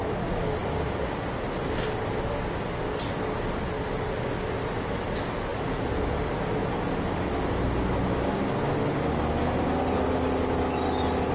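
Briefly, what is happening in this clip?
Inside a moving city transit bus: steady road rumble and rattle.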